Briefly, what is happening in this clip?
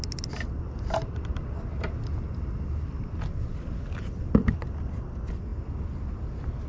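Clicks and knocks of spinning rods being handled and set into a plastic rod holder on a wooden pier railing.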